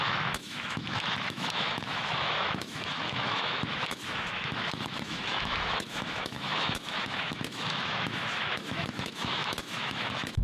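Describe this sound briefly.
Rifle shots from a firing line, many rifles firing irregularly, some sharp and close, others fainter, over a steady hiss.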